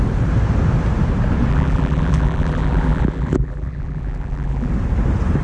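Steady rumble of traffic on the highway bridge overhead, mixed with wind on the microphone, easing a little about three and a half seconds in.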